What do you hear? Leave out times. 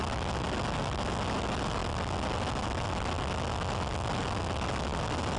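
Steady road and engine noise heard inside a police SUV's cabin at highway speed, a constant loud rumble and hiss with no sudden events.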